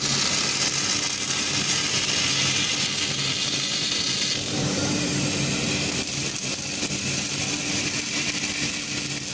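Steady machine hum and hiss of a robotic MIG welding cell while the robot arm sits between welds, changing in tone about halfway through. The welding arc strikes again right at the end.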